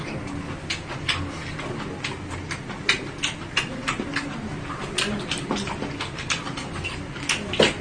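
Scattered small clicks and mouth smacks, a few a second, from a man eating and handling a carton of milk at a table, over a faint steady hum.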